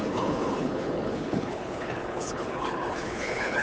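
Steady in-cabin drone of a Prevost X345 coach's Volvo D13 diesel engine and drivetrain running, heard from a passenger seat. A brief wavering high squeal comes about three and a half seconds in.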